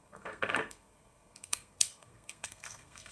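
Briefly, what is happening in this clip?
Hard plastic Lego bricks clicking and rubbing as the small Lego City muscle car model is handled and parts are pressed on.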